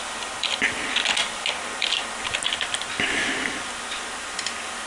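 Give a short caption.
Computer keyboard keys clicking as a phrase is typed.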